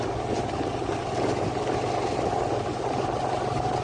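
Small two-wheeler engine running steadily while riding slowly over a paved lane, with a steady higher hum over the low engine note.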